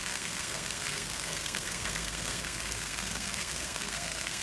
Bevkov Trg, Nova Gorica, Slovenia - Fountain in the city 01
The sound of the water of the fountain in the main square in Nova Gorica.
6 June 2017